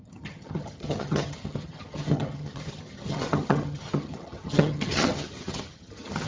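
Clear plastic shrink wrap crinkling and rustling as it is peeled off a product box, in irregular crackles starting about half a second in.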